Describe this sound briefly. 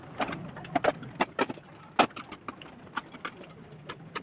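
People eating chicken feet curry with rice by hand: irregular small clicks and smacks of chewing, with fingers against steel plates.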